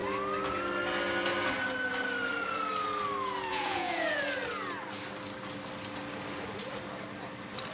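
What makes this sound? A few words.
siren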